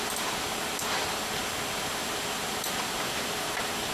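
Computer mouse clicking: about four faint, separate clicks spread over a few seconds, over steady low room hiss.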